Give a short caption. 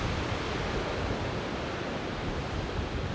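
Heavy surf breaking against a rocky shore: a continuous rush of waves and foam, with wind rumbling on the microphone.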